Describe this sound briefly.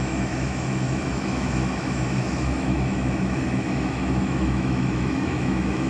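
C-130 Hercules–type four-engine turboprop transport plane running its engines on the runway: a steady, loud propeller drone with a constant high turbine whine above it.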